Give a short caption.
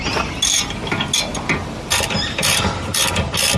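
Hand ratchet wrench clicking in short, uneven runs as a brake caliper mounting bolt is being undone.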